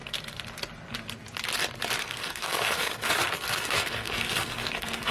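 Packaging crinkling and rustling as a newly bought tank top is handled, in irregular crackles that get loudest about two and a half to three and a half seconds in.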